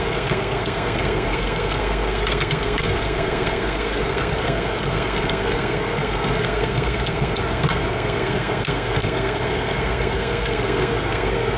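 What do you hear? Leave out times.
A few scattered light clicks and taps from handling a bundle of wires and small connectors, over a steady low hum.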